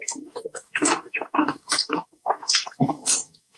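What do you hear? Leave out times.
Close-up chewing of fried chicken.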